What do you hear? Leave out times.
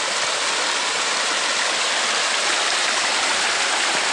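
Mountain stream with a small cascade rushing.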